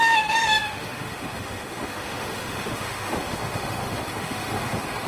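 A vehicle horn sounds as one steady tone for just under a second at the start. Then comes the steady engine, road and wind noise of a vehicle moving through traffic.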